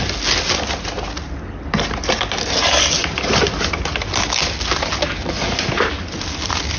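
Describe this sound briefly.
Plastic cling film crinkling and crackling as it is stretched over a bowl and pressed down by hand onto custard.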